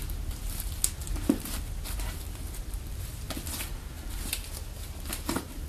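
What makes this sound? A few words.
slime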